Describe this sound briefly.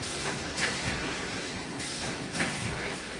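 Automatic vertical form-fill-seal snack pouch packing machine running through its bagging cycle.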